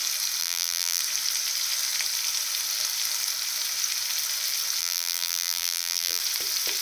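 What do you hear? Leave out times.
Food frying in hot oil in a kadai: a steady sizzle, with scattered short knocks of stirring.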